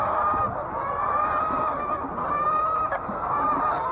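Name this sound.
chicken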